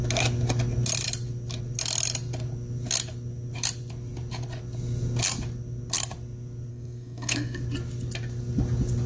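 Ratcheting wrench clicking in short, irregular bursts, with small metal taps, as a blind-hole puller is tightened into a gearbox detent bore.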